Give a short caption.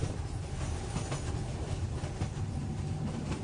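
Moving train heard from inside a passenger coach: a loud, continuous rattle and rumble, with wheels clacking over the rail joints and frequent knocks as the coach jumps and bounces on rough track.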